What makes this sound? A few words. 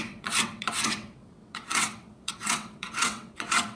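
metal scraper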